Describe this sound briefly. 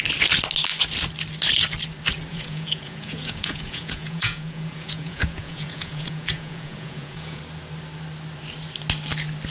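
Plastic cherry-shaped cosmetic cases and makeup being handled over a glass dish: a string of sharp plastic clicks and taps.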